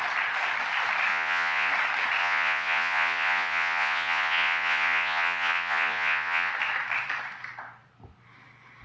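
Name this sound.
applause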